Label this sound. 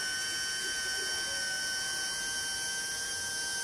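water pump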